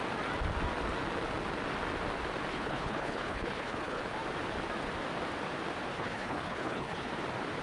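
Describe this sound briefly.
Heavy tropical rain falling steadily on the road and roofs, an even hiss with runoff water running. A few dull low thumps break through.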